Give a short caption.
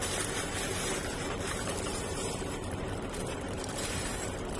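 Eating sounds: closed-mouth chewing and the rustle of a disposable plastic glove picking at rice and fried chicken in a foam takeaway box, with small scattered rustles and clicks over a steady background hiss.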